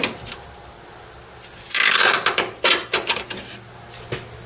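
Screwdriver working the quarter-turn fasteners of a VW T25 van's front grille, clicking and scraping against the grille: a sharp click at the start, a loud burst of rattling and scraping about two seconds in, then smaller clicks and scrapes and one more click near the end.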